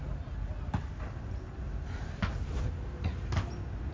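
Basketball bouncing on a court: four sharp thuds about a second apart, over a steady low rumble.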